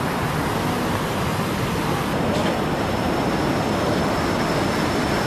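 Steady rush of river water pouring over rapids, swollen by rainy-season high water. A faint, thin high whine joins about two seconds in.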